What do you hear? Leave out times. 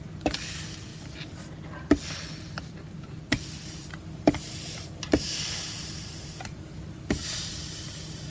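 A small travel iron pressed and pushed back and forth over damp, dyed loose-weave gauze on a wooden board to dry it. Short knocks come as the iron is set down or bumps the board.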